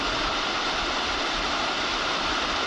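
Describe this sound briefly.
Twin waterfall and rocky stream rapids rushing.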